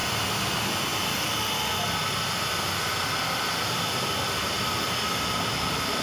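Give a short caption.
Electric rotary car polisher running steadily at constant speed, its foam pad buffing car paint, a continuous motor whine over a rushing noise.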